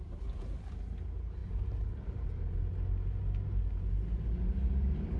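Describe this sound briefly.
Mitsubishi Pajero Full SUV driving on a dirt road, heard from inside the cabin: a steady low rumble of engine and tyres.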